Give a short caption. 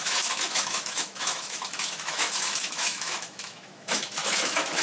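Clear plastic bag of chocolate-covered caramel popcorn crinkling and rustling as it is handled and opened.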